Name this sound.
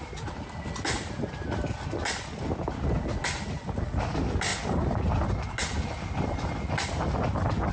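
drum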